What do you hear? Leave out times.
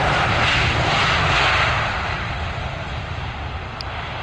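Airbus A320 jet engines on the runway.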